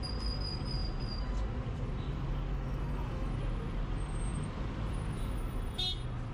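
Street traffic: a steady low rumble of car engines and road noise, with one brief sharp sound near the end.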